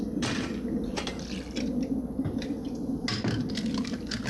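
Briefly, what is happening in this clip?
Kitchenware clinking and knocking.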